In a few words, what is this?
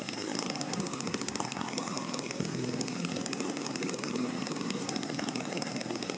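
model airplane engine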